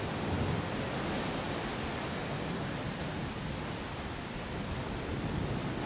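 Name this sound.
ocean surf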